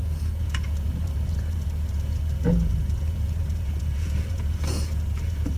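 Steady low engine rumble, with a few faint knocks and a brief low thump about two seconds in.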